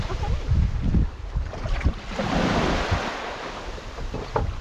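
Wind buffeting the microphone in a gusty low rumble, over small waves washing onto a sandy shore, with one wave surging up about halfway through.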